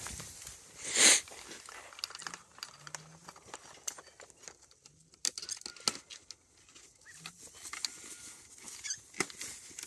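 Hands rustling in grass and handling polyethylene pipe and fittings: scattered light clicks and taps, with one louder brushing rustle about a second in.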